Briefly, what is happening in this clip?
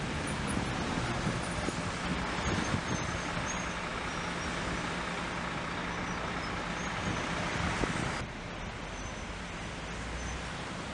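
Historic FVV 'Bengáli' articulated electric tram running close by on its rails: a steady rumble of wheels on track with a low hum underneath.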